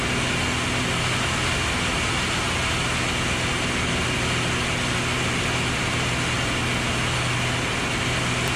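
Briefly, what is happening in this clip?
Piper Arrow's single piston engine and propeller droning steadily in flight, heard inside the cabin.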